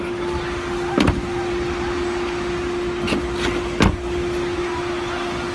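Rear door of a Tesla Model S being shut: a couple of lighter knocks, then the door closing with a sharp thud about four seconds in, over a steady hum.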